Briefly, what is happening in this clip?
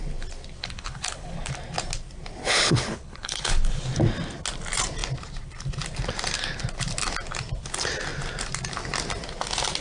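Foil trading-card pack being torn open and its wrapper crinkled by gloved hands.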